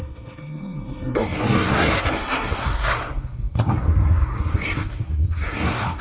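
Radio-controlled monster truck running over a dirt track with a steady low rumble, and a sharp knock about three and a half seconds in as it hits a wooden ramp.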